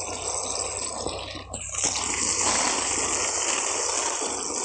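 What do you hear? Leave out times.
Water gushing steadily onto plants as they are watered.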